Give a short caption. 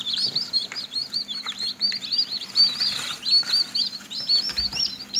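Newly hatched chicken chicks peeping.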